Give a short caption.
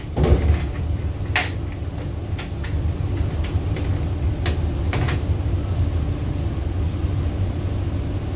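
Steady low hum of kitchen machinery, broken by a handful of sharp knocks and clatters as metal grease filter grills are handled and set into plastic dish racks.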